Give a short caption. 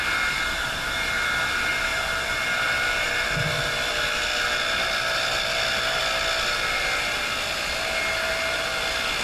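A steady, constant whirring hum.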